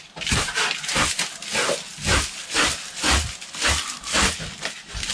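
Dog panting, quick breaths at roughly two a second.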